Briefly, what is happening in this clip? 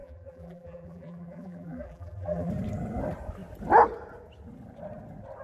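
Anatolian shepherd dog barking.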